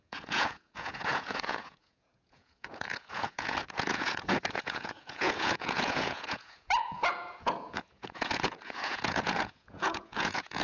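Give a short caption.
Puppies chewing and mouthing an off-brand action camera right against its microphone: loud bursts of scraping and crunching broken by short pauses.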